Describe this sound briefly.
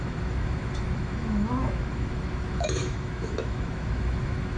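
Steady background hiss.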